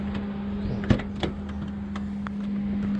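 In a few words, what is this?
car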